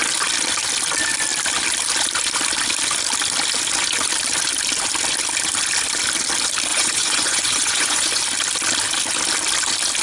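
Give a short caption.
Running water trickling steadily into a pond, an even splashing hiss without pause.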